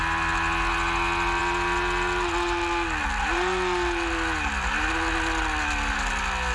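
Racing motorcycle engine at high revs, heard onboard, pulling down a straight with wind rushing over the microphone. The pitch climbs steadily, steps down with an upshift about two seconds in, dips briefly twice, and starts to fall near the end.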